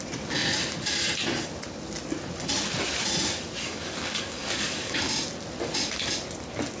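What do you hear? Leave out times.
Red king crab legs being handled and pulled apart over a serving platter: scattered clicks and clatters of shell against the plate.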